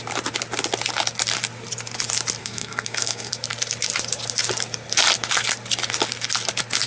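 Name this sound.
card pack wrapper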